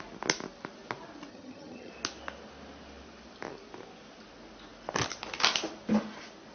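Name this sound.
plastic packaging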